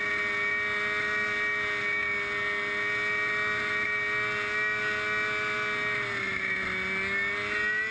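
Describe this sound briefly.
Lawn tractor engine running at speed through a tall vertical exhaust stack, a steady high motor note.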